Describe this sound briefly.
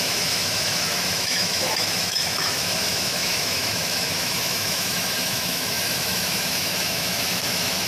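Shredded cabbage and bean sprouts sizzling on a hot steel teppanyaki griddle, with metal spatulas scraping and clacking against the plate at irregular moments over a steady low hum.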